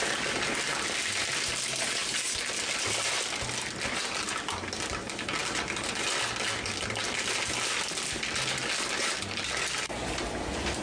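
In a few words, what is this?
plastic wrapper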